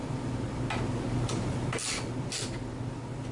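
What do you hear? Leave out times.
Scattered small metallic clicks and clinks as a T-handle hex driver tightens the bolts holding aluminium linear rails and a quick-grip bar clamp draws the rails together.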